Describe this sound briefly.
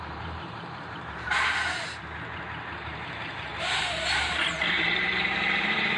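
Heavy diesel engine of a Mercedes 3836 log truck running under load.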